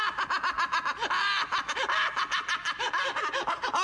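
A person laughing in a fast, unbroken run of short laughs that cuts in abruptly.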